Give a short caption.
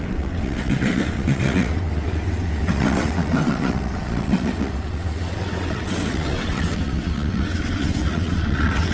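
Freight trains rolling past: a steady rumble and clatter of freight cars on the rails.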